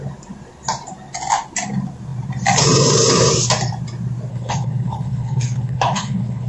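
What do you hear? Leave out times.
Small clicks and handling noises as a tray of nursing supplies is set down and a thermometer and tissue are handled.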